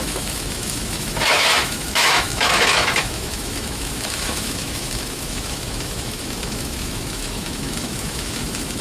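Chopped onion and peppers sizzling steadily on a Blackstone flat-top griddle. A cluster of three short, sharp noises comes about one and a half to three seconds in.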